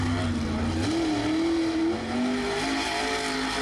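Mud race truck engine revving hard. Its pitch climbs about a second in, holds, drops just after two seconds, then runs steady, over a heavy low rumble that fades after the first second.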